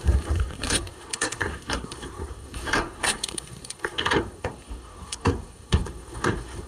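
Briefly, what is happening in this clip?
Irregular small clicks, rubbing and knocks of handling and moving about in a cramped space under household plumbing.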